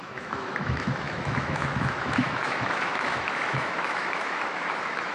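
Audience applauding, swelling up over the first second or two and then slowly dying down.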